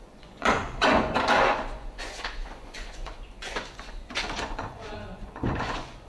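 Several sharp clicks and knocks at a panelled wooden door as it is handled from outside.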